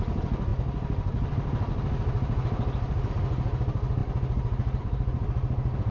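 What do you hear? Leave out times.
Engine of the vehicle carrying the camera running steadily at cruising speed, with a deep, even rumble.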